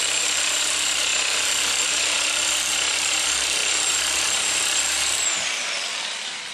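Handheld electric power tool cutting through a beef leg joint: its motor starts abruptly with a steady high whine and runs under load for about six seconds, then winds down with a falling whine as it is switched off.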